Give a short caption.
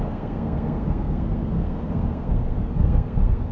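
Street traffic going by under a steady low rumble.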